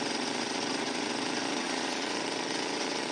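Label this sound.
model engine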